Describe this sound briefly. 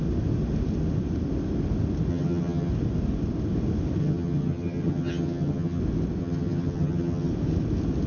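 Steady cabin noise inside a Boeing 737 Next Generation airliner on its landing approach: a constant low rumble of the CFM56 engines and the airflow over the airframe, with the flaps extended.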